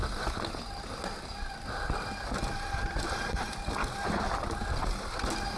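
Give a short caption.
Mountain bike descending a dirt forest trail: rumble of wind and terrain on the mounted camera, tyres crunching over dirt and leaves, and frequent sharp rattles and knocks from the bike over roots and rocks.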